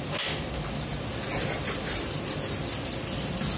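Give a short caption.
Cardboard box being opened and its packing handled.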